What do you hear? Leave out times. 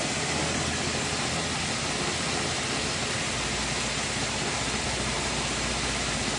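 Small petrol engine running steadily, driving a dry coffee huller and its blower fan while it hulls dried coffee beans.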